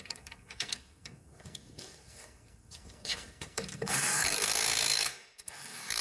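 Pneumatic air ratchet running a nut down onto a forged connecting-rod cap of an RB25/30 engine, in two bursts: a longer one about three and a half seconds in and a shorter one near the end. Before that come light metallic clicks as the nut and socket are handled.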